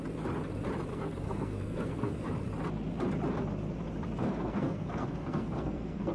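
JCB 3DX backhoe loader's diesel engine running steadily under load, with irregular scraping and knocking as the backhoe bucket works against the dirt.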